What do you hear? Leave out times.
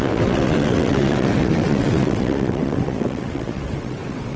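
Shallow surf foaming in over a stony shore, with wind buffeting the microphone.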